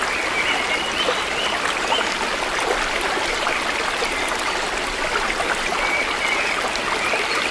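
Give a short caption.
Steady rushing noise like running water.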